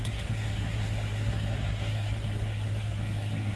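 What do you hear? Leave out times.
Safari jeep's engine running steadily while driving, heard from inside the cabin as a constant low drone, with a few faint clicks or rattles.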